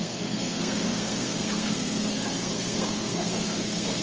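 Steady, even hiss with a faint low hum underneath, unchanging throughout, with no distinct events.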